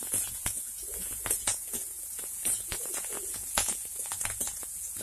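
A metal spatula scraping and knocking irregularly against a metal karahi as chopped onion and garlic are stirred, over a steady hiss of them frying in oil.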